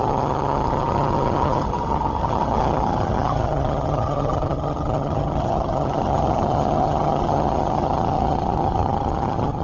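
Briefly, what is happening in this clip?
Go-kart engine running hard, heard from the driver's seat.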